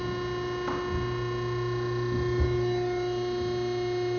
Soundscapes > Indoors
recorded the baler with my iPhone again at work. Who knows, maybe I'll do a 5th.
crushing, cardboard, mechanical, machinery, industrial, crush, factory, machine, box, machiner, baler